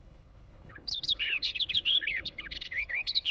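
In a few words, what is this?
barred warbler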